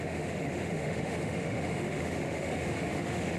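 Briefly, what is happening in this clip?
Rice combine harvester running, its engine hum and cutting and threshing machinery together in one steady mechanical noise.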